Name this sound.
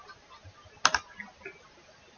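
computer mouse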